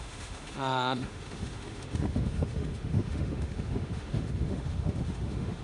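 Inside a tractor cab in heavy rain: a low, uneven rumble of the running tractor with gusty buffeting from wind and rain on the cab.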